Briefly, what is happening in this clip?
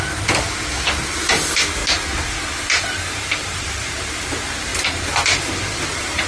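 Irregular sharp taps and clicks on a hard surface, singly and in quick pairs, over a faint steady hum.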